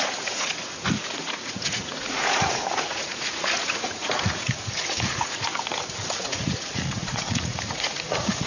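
Irregular light clicks and taps of small paper firecracker tubes being packed by hand into a wooden frame, with duller knocks now and then in the second half.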